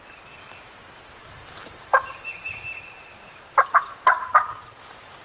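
Wild turkey gobbler gobbling close by: a short rattle about two seconds in, then a louder, longer gobble around four seconds in.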